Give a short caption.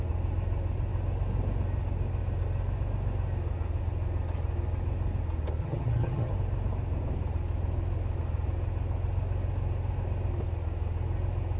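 Off-road vehicle's engine running with a steady, deep drone as it crawls along a rough forest trail.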